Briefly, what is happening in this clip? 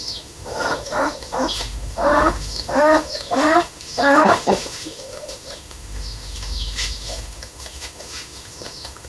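A flock of hens and roosters clucking as they feed.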